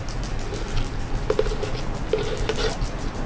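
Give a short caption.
Casting investment powder being poured and shaken from a plastic bottle into a rubber mixing bowl: scratchy rustling with many light ticks and clicks.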